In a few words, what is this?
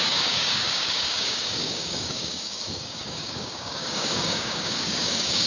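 ocean waves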